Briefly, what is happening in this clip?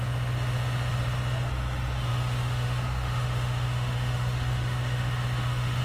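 Diesel engine of a tracked JCB excavator running steadily as its arm and bucket dig in thick mud: a continuous deep drone that holds the same level throughout.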